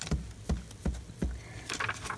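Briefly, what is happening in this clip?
Glue stick rubbed quickly back and forth over paper.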